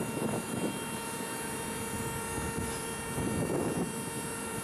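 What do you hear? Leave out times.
Hyster 3-tonne electric forklift's hydraulic pump motor whining steadily as the mast tilts forward and back, over a rough rumble.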